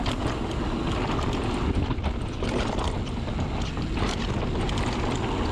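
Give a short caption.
Mountain bike riding fast down a dry dirt singletrack: a continuous rush of tyre and wind noise, with constant clattering and knocks from the bike as it runs over bumps and roots.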